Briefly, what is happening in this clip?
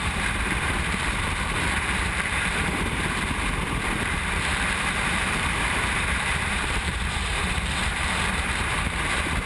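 Steady, loud rush of freefall wind buffeting a skydiver's helmet-mounted camera microphone.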